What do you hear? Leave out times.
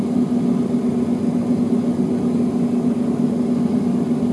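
Steady low machine hum holding one constant pitch.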